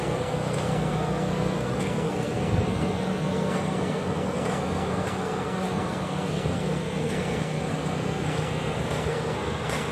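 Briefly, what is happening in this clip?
An engine running steadily at a constant speed: a low, even hum with a fainter higher tone above it and a few light clicks.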